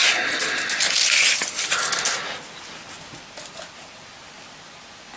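Rustling and scraping of a tape measure being pulled out and laid along a cloth surface, with a few sharp clicks. It stops about two and a half seconds in.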